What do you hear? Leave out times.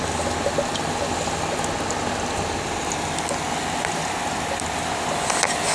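Aquarium air pump running with a steady hum and a faint whine, air bubbling through the goldfish tank's water.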